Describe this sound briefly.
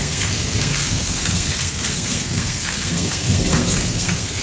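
Steady rain falling, an even hiss, with low thunder rumbling that swells and fades several times.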